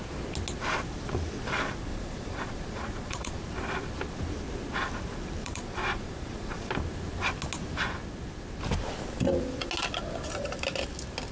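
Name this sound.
computer mouse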